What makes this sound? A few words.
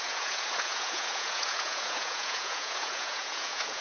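stream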